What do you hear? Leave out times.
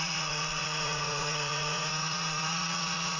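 Stihl two-stroke chainsaw cutting through an oak log under load, its engine note steady.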